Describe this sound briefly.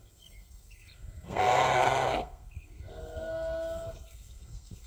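Sheep bleating repeatedly, about ten separate calls of differing pitch, some deep and some higher, with short gaps between them.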